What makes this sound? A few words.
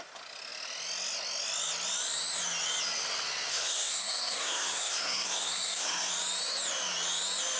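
car engine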